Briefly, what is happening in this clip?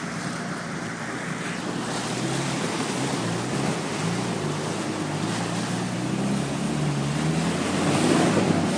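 Suzuki Vitara's engine running hard under load off-road, its pitch stepping up and down, with knocks and rattles from the body jolting over rough ground.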